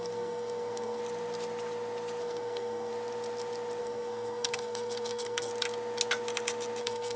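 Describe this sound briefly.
Hand ratchet clicking in short quick runs as the fan shroud's two mounting bolts are tightened, over a steady background hum.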